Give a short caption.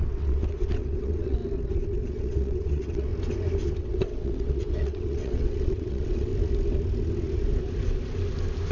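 Bicycle riding over asphalt: a steady low rumble from the tyres rolling and the airflow over the camera's microphone, with a few faint clicks along the way.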